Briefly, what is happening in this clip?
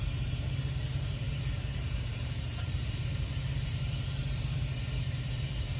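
Brazing torch flame giving a steady low roar while a copper refrigerant line joint is heated and brazed, with a few faint ticks.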